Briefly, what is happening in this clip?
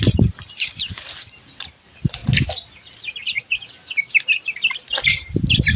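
A flock of young chicks cheeping constantly in quick, high chirps as they feed together at a feeder.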